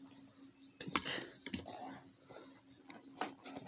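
Hands handling a cardboard smartphone box as it is opened: a sharp tap about a second in, then lighter cardboard rustling and a few small taps.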